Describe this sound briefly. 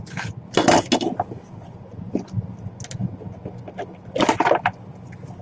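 Hands opening a small cardboard box: scattered scrapes, rubs and taps of cardboard.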